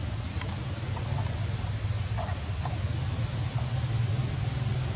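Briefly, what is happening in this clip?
Steady chorus of insects, a continuous high-pitched drone held on two pitches, over a low rumble.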